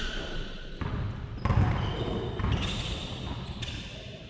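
A basketball bouncing on an indoor gym floor during play: a few irregular thuds that echo around the large hall.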